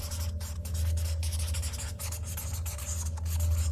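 The quiet tail end of a hip-hop track: a low bass tone holds under a scratchy, crackling noise that comes and goes in irregular bursts.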